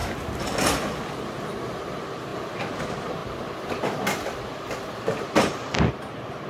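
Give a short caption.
Hard plastic wheels of a child's toy tricycle rolling and rumbling over a tiled floor, with several short knocks and rattles from the frame.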